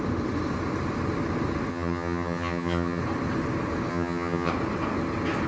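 Terex AC250-1 all-terrain crane's diesel engine and hydraulics running with a steady drone and a steady hum, with a few faint clicks about halfway through and again near the end, while the crane's hydraulic suspension is being switched off after the outrigger jacks are set.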